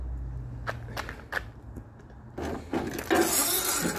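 Metal hand tools and sockets handled and clinking: a few light clicks about a second in, then a longer rattle and scrape of metal with a sharp knock in the middle, as a driver and bolt are fitted to an RV awning torsion spring.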